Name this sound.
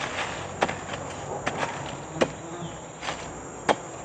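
digging spade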